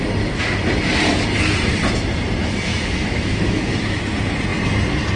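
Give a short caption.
A train running past on the track: a steady rumble of wheels on rails with occasional clicks of clickety-clack and a thin, steady high whine.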